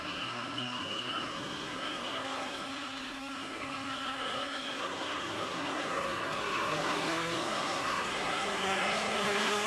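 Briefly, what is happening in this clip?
Porsche 981 GT4 R race car's flat-six engine at full throttle on track.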